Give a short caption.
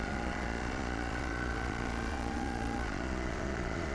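Humvee (HMMWV) diesel pulling away and accelerating.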